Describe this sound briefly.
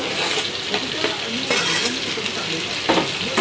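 Sliced vegetables sizzling in butter and oil in an aluminium pot as they are stirred with wooden tongs.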